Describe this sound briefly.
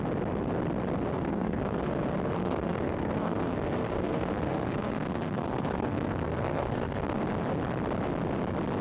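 Loud, steady wind noise on a handlebar-mounted camera's microphone as a 1991 Suzuki GSX750F Katana motorcycle rides along at road speed, the bike's running engine mixed in beneath the wind.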